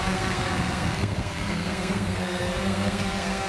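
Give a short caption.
Quanum Nova quadcopter's brushless motors and propellers buzzing steadily in flight, heard close up from a camera mounted on the craft. The pitch wavers slightly as the motors change speed to hold and steer it.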